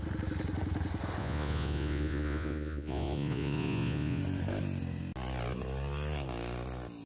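Dirt bike engines revving up and down through several short spliced clips, the pitch rising and falling with the throttle. The sound changes abruptly about two and a half and five seconds in, and drops out for a moment near the end.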